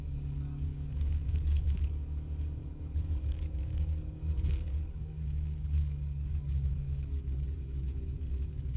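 Suzuki Swift GTi rally car's four-cylinder engine heard from inside the cabin, a heavy low rumble whose note climbs twice as it pulls under throttle, with a couple of short knocks.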